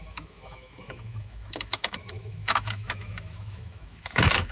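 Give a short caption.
Sharp plastic clicks, knocks and rattles of a Porsche Cayenne's centre-dash air vent being worked loose with a pair of hooked vent-removal tools. The clicks come irregularly.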